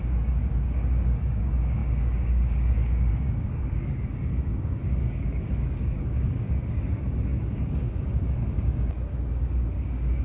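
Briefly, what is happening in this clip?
Inside the cabin of a Shinkansen Kodama train running on the line.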